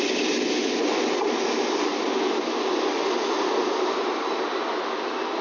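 A single EF65 electric locomotive running light past at close range, a steady rolling rumble of its wheels on the rails, with one sharp click about one and a half seconds in. The sound thins and fades gradually as the locomotive draws away.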